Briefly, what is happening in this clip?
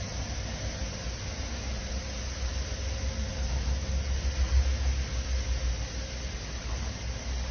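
Pork skewers sizzling on a hot gas grill's cast-iron grate, a steady hiss.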